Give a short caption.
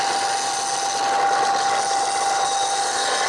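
Bench belt sander running, with a steady motor whine, as a 304 stainless steel tube pie cut is pressed onto the belt: a continuous grinding hiss of metal being sanded, flattening the cut face and deburring its edge. The hiss dips briefly a couple of times.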